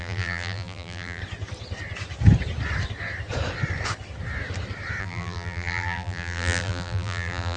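A bird calling over and over in faint short calls, about two a second, with one dull thump about two and a half seconds in.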